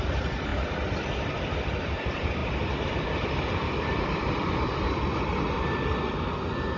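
Freight train of open-top wagons rolling past close by: a steady rumble of steel wheels on the rails, with a faint thin high tone coming and going over it.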